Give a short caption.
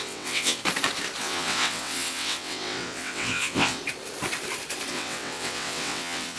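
Microfibre cloth rustling and rubbing over a black plastic Dyson V6 part as it is wiped dry and polished.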